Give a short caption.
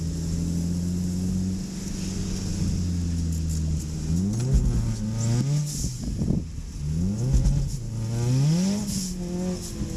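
Ford Mustang EcoBoost's turbocharged four-cylinder engine on track.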